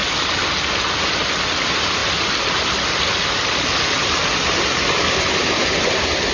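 Water rushing steadily through a narrow channel, an unbroken flowing noise.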